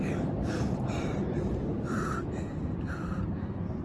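A man breathing hard in short, forceful puffs, the strongest three about a second apart in the second half, over steady low background noise: the breathing of someone near exhaustion late in a long set of push-ups.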